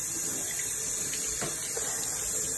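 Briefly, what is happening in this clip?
Kitchen faucet running in a steady stream into a stainless steel sink, with hands being rinsed under the flow.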